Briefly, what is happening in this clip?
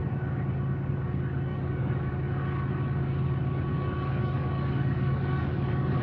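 GE ET44C4 diesel-electric locomotives with GEVO-12 engines working as they pull a freight train: a steady low engine drone with a set of humming tones, growing gradually louder as the train draws closer.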